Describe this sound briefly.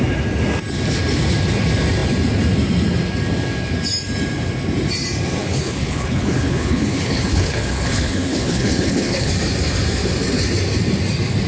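Freight train of autorack cars rolling past close by: a steady rumble of steel wheels on rail.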